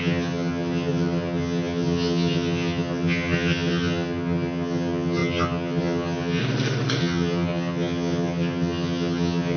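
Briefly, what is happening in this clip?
Wet, soapy hands rubbing over bare skin, making irregular short wet crackles over a steady low hum.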